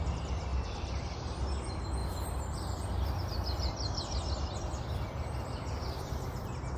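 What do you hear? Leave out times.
Brood X periodical cicadas chorusing: a steady hum with pulsing, higher buzzes laid over it, above a constant low rumble.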